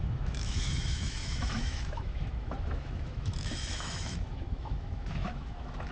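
Conventional fishing reel's drag buzzing as a hooked fish pulls line off, in two runs, a longer one about half a second in and a shorter one near the middle, with wind rumbling on the microphone throughout.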